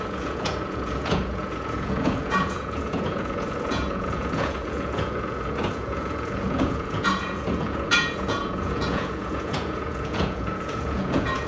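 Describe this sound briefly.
Chandler & Price 12x18 platen letterpress running: a steady mechanical hum with scattered clicks and clacks.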